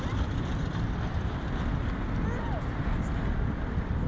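Steady, loud low rumble of outdoor noise, with faint voices now and then.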